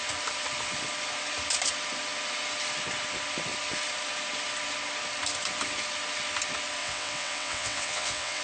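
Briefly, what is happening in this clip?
Steady hiss and faint hum of room tone, with a few faint sharp clicks.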